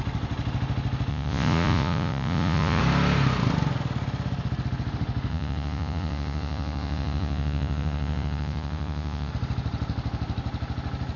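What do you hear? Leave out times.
2023 Kawasaki KLR650's single-cylinder four-stroke engine idling steadily.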